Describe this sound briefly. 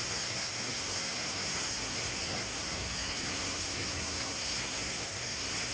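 High-pressure car-wash lance spraying a dirt bike.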